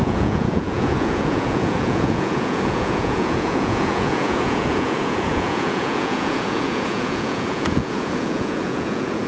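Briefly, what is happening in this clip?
Atlantic surf: ocean waves breaking and washing in, a steady, continuous rush of water.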